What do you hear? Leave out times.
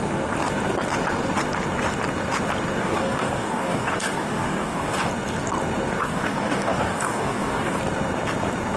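Close-miked crunching and chewing of a raw onion slice.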